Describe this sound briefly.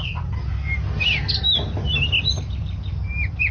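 Farmyard birdsong: small birds chirping again and again, with chickens calling now and then, over a steady low rumble.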